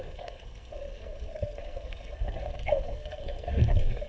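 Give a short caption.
Muffled underwater water noise heard through an action camera's waterproof housing: sloshing and gurgling with frequent short knocks against the housing.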